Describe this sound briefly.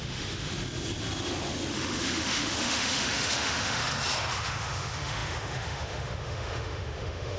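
A Boeing 737-500's CFM56-3 turbofan engines at takeoff thrust.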